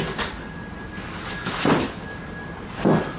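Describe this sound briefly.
Sharp clacks and knocks from an air rifle being fired and handled in a small room, about eight in all.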